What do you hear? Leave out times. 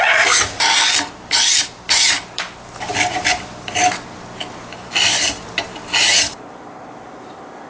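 Steel card scraper shaving a 3D-printed plastic part, throwing off curled shavings.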